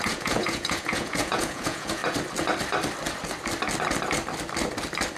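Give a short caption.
Wire whisk beating a thick egg-yolk, sugar and ground-almond batter in a glass bowl by hand, in rapid, steady strokes with the wires clicking against the glass. The mixture is being beaten until it turns pale.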